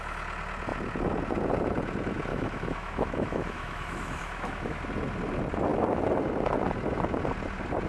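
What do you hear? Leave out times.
Case 430 skid steer loader's diesel engine running as the machine drives, turns and lifts its bucket, with scattered clanks and knocks from the loader.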